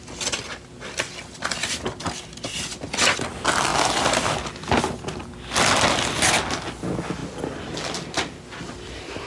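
Paper manual pages and clear plastic wrapping rustling and crinkling as they are handled, in irregular bursts with a few sharp clicks, loudest about three and a half and five and a half seconds in.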